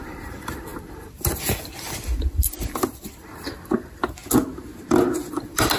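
A handful of sharp metallic clicks and clinks, spread out and loudest near the end, as a corroded roller drive chain's master link is worked apart by hand.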